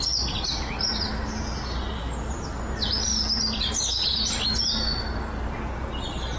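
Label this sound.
songbird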